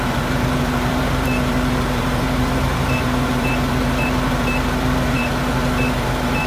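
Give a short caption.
Keypad of a Walz LT-100 forklift-scale indicator beeping: about a dozen short high beeps, one per button press, as a test-weight figure is keyed in. Under them runs the steady hum of the lift truck running.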